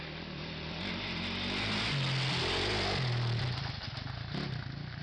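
Off-road enduro motorcycle engine revving loud and close, its pitch rising and falling with the throttle, easing off briefly about four seconds in and again near the end.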